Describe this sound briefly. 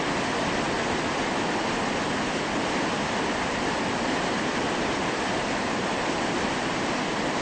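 Whitewater rapids of a steep mountain river rushing among boulders: a steady, unbroken wash of water noise.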